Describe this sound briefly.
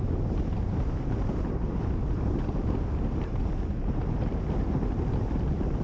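Steady, loud wind buffeting a GoPro Fusion camera's microphone: a low rumbling noise that holds without a break and has no distinct engine tone in it.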